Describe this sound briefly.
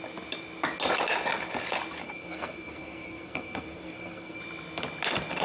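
Metal drill parts handled in a plastic tub of water: water sloshing and dripping.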